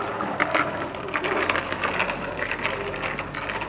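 Child's bicycle with training wheels rolling on asphalt, with a fast, irregular run of clicks and rattles.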